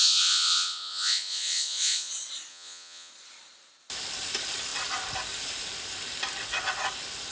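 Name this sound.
frying steak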